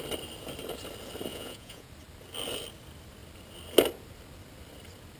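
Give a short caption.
Gmade Sawback RC scale crawler's brushed electric motor and gearbox whining in short stretches on and off the throttle as it creeps over rocks, with tyres crunching and scraping. A few sharp knocks come through.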